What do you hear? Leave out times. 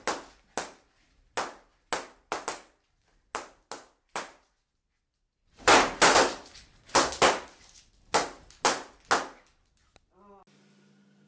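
Dozens of rubber party balloons bursting one after another as a Jack Russell terrier bites through them: sharp pops in quick flurries, some almost together, with short gaps between the flurries.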